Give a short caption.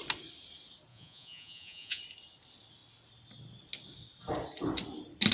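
Metal parts of a stripped diesel injection pump being handled on a wooden bench: scattered light clicks and knocks as the pieces are picked up, turned and set down.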